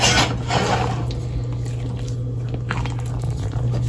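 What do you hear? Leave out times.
Spatula folding a thick whipped-topping mixture in a glass bowl.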